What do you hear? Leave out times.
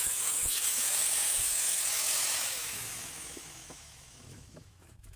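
Electric angle grinder with a sanding disc running at full speed against wood, a steady high whirring hiss.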